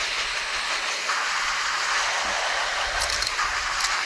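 Garden hose spraying water onto a wet T-shirt on a glass tabletop: a steady hiss and patter that grows stronger about a second in. The shirt is being rinsed to wash the bleach out.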